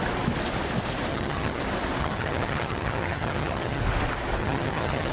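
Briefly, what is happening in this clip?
Floodwater rushing and splashing against a 4x4 as it wades through deep water, a dense steady wash.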